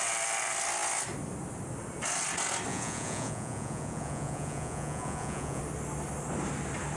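Factory machinery running with a steady low hum, broken by a loud burst of hissing about a second long at the start and a fainter hiss about two seconds later.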